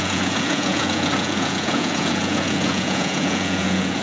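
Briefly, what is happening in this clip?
Kubota DC70 combine harvester's diesel engine running steadily as it cuts and threshes rice: a steady low hum over an even rushing noise.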